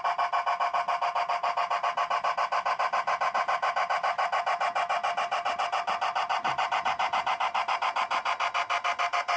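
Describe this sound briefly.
G scale model steam locomotive chuffing at a rapid, perfectly even beat while it shunts, a steady rasping exhaust sound.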